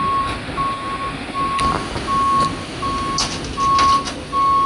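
Reversing alarm of a utility bucket truck beeping as the truck backs up: a single steady tone repeating evenly, about seven beeps in a row.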